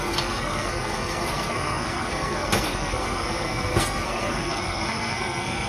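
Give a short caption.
Hand-held propane torch burning with a steady hiss.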